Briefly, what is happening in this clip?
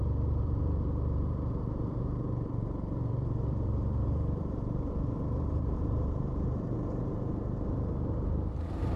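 A road vehicle's engine and road noise while driving.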